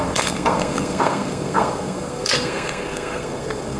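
Ring-pull tab on a small metal pâté tin being worked up with a finger: a few light metallic clicks and ticks, the loudest about two and a half seconds in.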